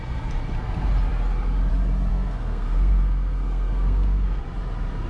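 Jeep engine running low and steady while crawling a rocky trail in low range, heard from inside the cab as a deep rumble that swells and eases a little.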